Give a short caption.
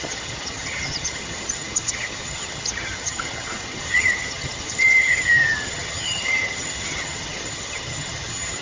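Birds calling in woodland.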